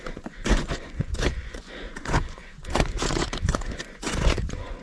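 Irregular crunching and scraping of snow and ice, with a few sharper crunches among softer rustling.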